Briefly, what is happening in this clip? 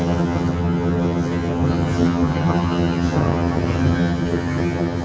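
NJ Transit Comet passenger coaches rolling past close by as the train departs.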